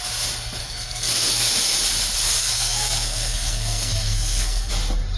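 A hiss that comes in about half a second in and lasts some four seconds, over a low steady hum.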